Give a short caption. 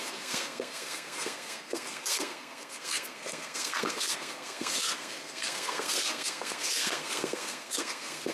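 Cotton fabric and interfacing rustling and crumpling in irregular bursts as a sewn fabric basket is worked right side out through a gap left open in its seam.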